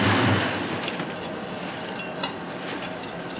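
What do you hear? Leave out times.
Caramel corn scraped and tossed with a metal scoop on a stainless steel cooling tray: a knock.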